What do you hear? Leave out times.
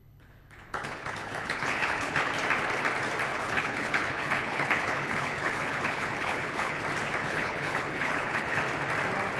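Audience applauding.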